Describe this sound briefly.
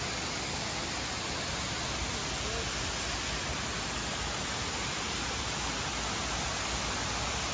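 Many jets of a large fountain splashing down into its basin: a steady rush of falling water.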